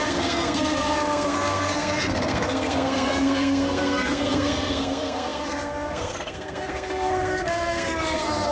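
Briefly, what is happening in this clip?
MotoGP racing motorcycles passing at speed, several engine notes overlapping and rising and falling as they go by, with short lulls between passes.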